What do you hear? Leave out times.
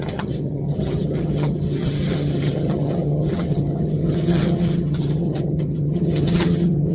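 Dry grass and weeds being pulled up by hand, with scattered crackles and rustles, over a steady low rumble.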